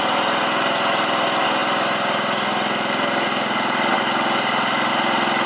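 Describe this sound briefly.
Kohler 16 HP single-cylinder engine on a Roper T-20 garden tractor running steadily.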